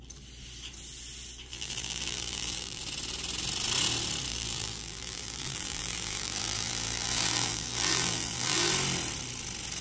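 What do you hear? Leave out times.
Miniature paper V-twin engine running on compressed air, with a steady hiss of air.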